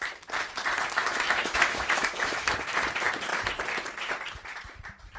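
Audience applauding at the end of a talk; the clapping builds at once, holds steady, then thins out and stops near the end.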